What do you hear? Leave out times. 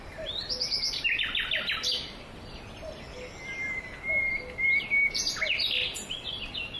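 Songbirds chirping and trilling in quick runs of repeated notes.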